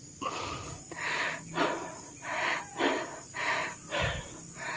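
Footsteps walking at an even pace, about two steps a second, each a soft swishing crunch like feet through grass or leaf litter.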